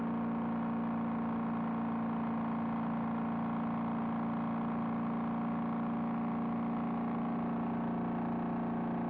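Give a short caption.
Honda Valkyrie's flat-six engine running steadily through Cobra six-into-six exhaust pipes while the motorcycle is ridden.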